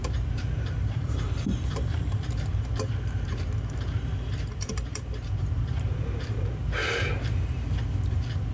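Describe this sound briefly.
Small metallic clicks and clinks of brass clock wheels and arbors being handled and fitted into a clock movement's plates.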